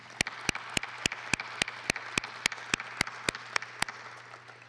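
Audience applauding. One pair of hands claps loudly close to the microphone, about three or four claps a second, and stops about four seconds in while the rest of the applause dies away.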